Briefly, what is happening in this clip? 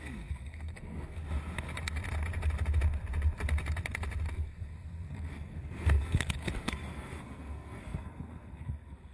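Wind buffeting a skydiver's camera microphone.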